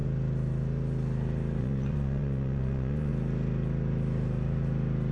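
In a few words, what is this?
lawn mower engine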